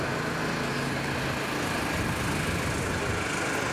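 Steady engine noise: a low, even hum with a hiss above it.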